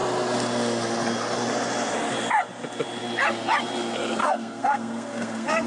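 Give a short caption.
Corded electric lawnmower motor running with a steady hum.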